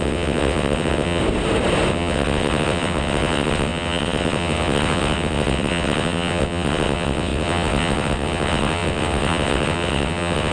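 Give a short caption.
BMW F650GS motorcycle cruising at a steady speed: engine running under a constant rush of wind and road noise on the GoPro microphone.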